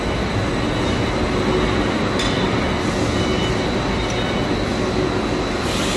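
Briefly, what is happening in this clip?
PVC marble sheet extrusion and lamination line machinery running: a steady mechanical din with a constant hum and a high whine.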